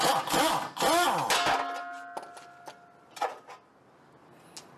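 A metal brake caliper clanks and scrapes against a metal pot, and the pot rings with a clear tone for about a second. A second knock comes a little past halfway, and a small click near the end.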